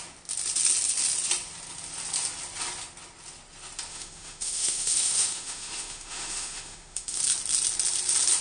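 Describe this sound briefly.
Plastic packets of dried instant noodles crinkling as they are handled and emptied, with dry noodles rustling and clinking on a steel tray, in uneven bursts.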